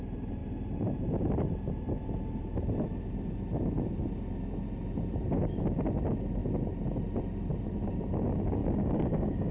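Wind rushing over the microphone of a phone held out of a moving road vehicle, mixed with the steady rumble of the vehicle and its tyres on the road.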